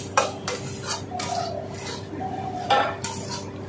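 Metal spatula scraping and clinking against a wok as fried greens are stirred, several separate strokes in the first three seconds or so. The dish is done frying and is being turned before it is served.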